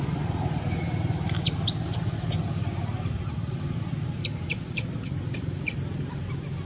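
Short, high-pitched animal chirps: a few about one and a half seconds in, including one quick rising squeal, then a quick run of about six more a couple of seconds later. A steady low hum continues underneath.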